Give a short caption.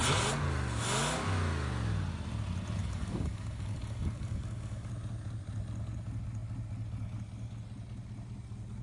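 1971 Ford pickup's engine started: a click.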